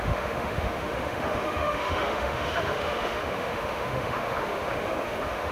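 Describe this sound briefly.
Steady rushing of river water pouring through and under a movable dam's partly closed gates, with a heavy low rumble.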